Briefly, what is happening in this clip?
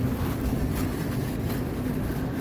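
Steady low hum and rumble of outdoor background noise, with faint short clicks here and there.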